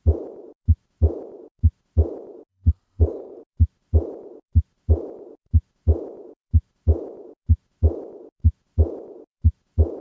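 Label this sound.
heart murmur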